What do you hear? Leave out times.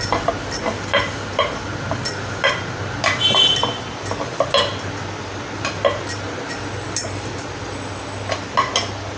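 Irregular light clicks and clinks of a rolling pin knocking against a round metal rolling board while thin dough is rolled out.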